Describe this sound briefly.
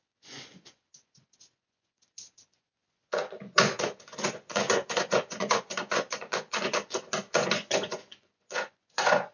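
Hand screwdriver driving screws into a vacuum cleaner's plastic housing.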